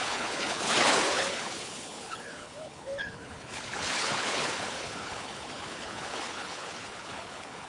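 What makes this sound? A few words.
ocean waves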